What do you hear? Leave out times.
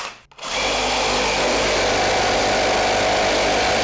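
Makita XGT 40V first-generation (GRJ01) cordless reciprocating saw.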